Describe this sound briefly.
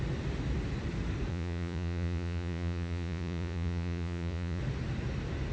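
Steady cabin noise of a McDonnell Douglas MD-90 climbing out after takeoff, heard from inside the cabin: the low drone of its rear-mounted IAE V2500 turbofans mixed with the rush of airflow past the fuselage.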